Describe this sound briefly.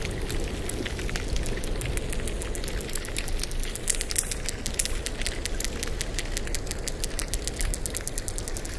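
Underwater hydrophone recording of bottlenose dolphins: trains of echolocation clicks over a crackling, hissing background.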